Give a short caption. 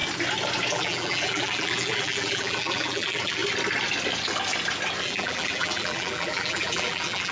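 Water running and splashing.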